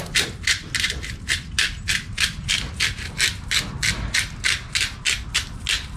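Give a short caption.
Hand pepper mill grinding black peppercorns, twisted over and over.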